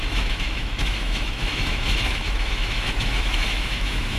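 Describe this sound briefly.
Motorcycle being ridden: steady engine rumble mixed with wind and road noise, heard from the bike's onboard camera.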